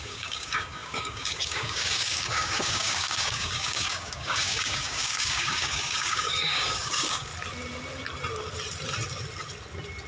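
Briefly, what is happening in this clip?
Footsteps and rustling through dry grass, leaves and twigs while pushing through undergrowth, heard as irregular short crackles and snaps.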